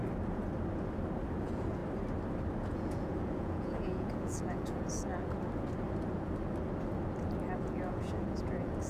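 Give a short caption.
Steady in-flight cabin noise of a Boeing 787 Dreamliner: an even, low rumble of engines and airflow, with scattered faint clicks.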